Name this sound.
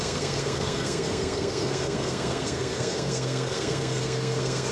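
motorcycle engine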